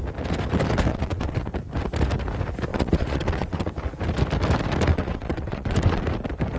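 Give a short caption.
Wind buffeting the microphone aboard a moving motorboat, over the rush of water past the hull.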